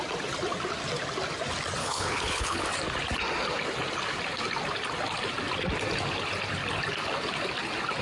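Shallow creek trickling steadily over stones, with a few brief knocks, the strongest about a third of the way in and another past the middle.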